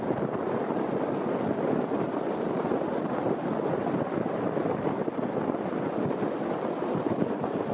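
Wind buffeting a microphone held out the side of a moving open car: a loud, steady rushing noise with no clear engine note above it.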